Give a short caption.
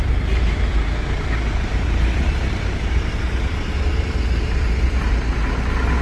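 Flatbed recovery trucks creeping past one after another, their diesel engines running at low revs as a steady low rumble.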